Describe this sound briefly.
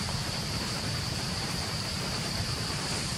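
Steady insect chorus, one high even note held throughout, over a soft outdoor hiss.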